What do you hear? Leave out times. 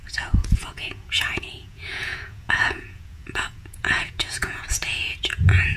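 A woman whispering at length, in short unvoiced phrases. A few soft thumps fall among the whispers.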